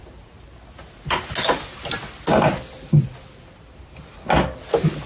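Light metallic clicks and knocks of a Dillon RL550B reloading press as its handle is worked and a cartridge is handled at the shell plate. The clicks come irregularly in small clusters, the sharpest about three-quarters of the way through.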